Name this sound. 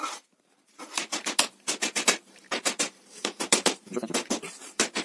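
sand scraping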